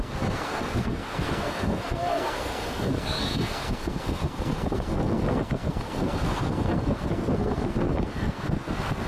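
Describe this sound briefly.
Wind rumbling on the camera microphone.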